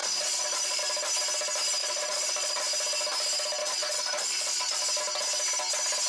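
Thayambaka ensemble of chenda drums beaten with sticks in a loud, very fast, unbroken roll, with ilathalam hand cymbals ringing over the drums.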